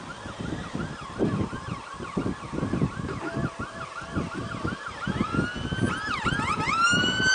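Ambulance sirens in a fast yelp, a rising-and-falling wail about three times a second. Near the end the siren changes to slower upward sweeps, holds a high tone, then cuts off suddenly.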